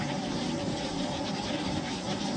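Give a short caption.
Rain falling steadily on a wooden deck: a dense, even patter of drops on wet boards.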